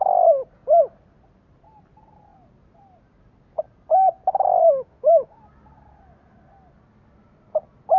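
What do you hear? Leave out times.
Male spotted dove cooing in the fast, insistent 'thúc gù' style used by a call bird to provoke wild rival males.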